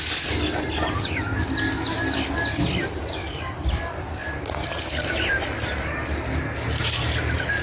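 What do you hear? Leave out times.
Outdoor rural ambience of birds calling in short chirps, over a steady low rumble.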